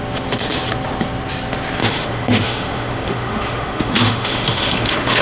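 Cardboard keyboard box being handled for opening: a few scattered knocks and scrapes over a faint steady background hum.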